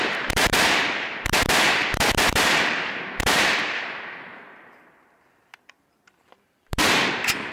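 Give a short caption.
AK-pattern rifle in 7.62x39 fired rapidly in a magazine dump: fast strings of loud shots with brief breaks, each trailing off in an echo.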